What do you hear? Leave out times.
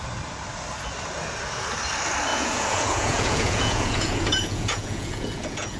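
Nissan Diesel V8 diesel truck driving past on a dirt road.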